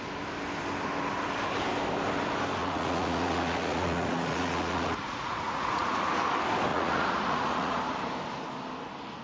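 Vickers VC10 jet airliner's four rear-mounted Rolls-Royce Conway engines running loudly as it departs along the runway, a steady jet roar with a whine that swells, dips briefly about five seconds in, and fades near the end.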